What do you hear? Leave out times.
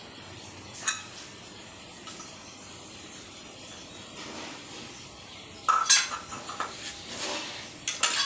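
Steel plates and bowls clinking and clattering as they are washed by hand.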